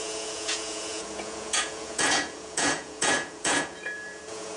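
Five hammer blows, about half a second apart, on an aluminium bearing installation tool, driving a pinion bearing race into the cast differential housing (third member) of a Suzuki Samurai rear axle; the strikes carry a short metallic ring. A steady hum runs underneath.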